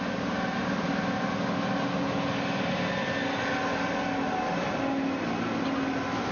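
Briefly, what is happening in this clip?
John Deere combine harvester's diesel engine running as the machine drives along the road, growing steadily louder as it approaches.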